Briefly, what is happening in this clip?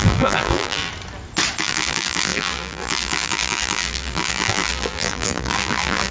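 Airsoft rifles firing.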